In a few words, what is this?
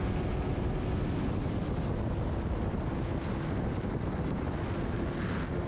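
motorcycle engine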